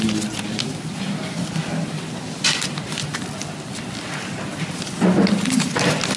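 A sheet of origami paper being folded and creased by hand: scattered crisp rustles and crackles, the louder ones about three seconds in and again between five and six and a half seconds.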